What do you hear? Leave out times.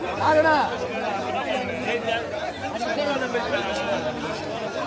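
Chatter of a large crowd of spectators, with many voices talking and calling out over one another.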